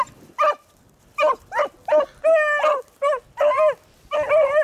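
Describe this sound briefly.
Beagles giving tongue while trailing a rabbit's scent.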